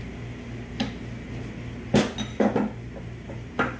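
Steel 6L80 transmission parts, the output ring gear and planetary gear set, clinking and knocking together as they are handled and pulled apart. About five sharp metallic clinks, the loudest a little past one and a half seconds in with a brief ring, over a steady low hum.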